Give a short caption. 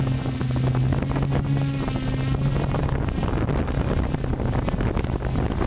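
DJI Flamewheel F550 hexacopter's six motors and propellers running in flight, picked up by the camera mounted on the craft: a loud, steady buzzing hum whose pitch shifts slightly now and then as the motors adjust.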